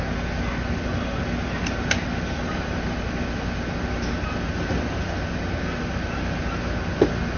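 Steady background rumble and hiss with a faint steady whine, broken by two short sharp clicks, one about one and a half seconds in and one near the end.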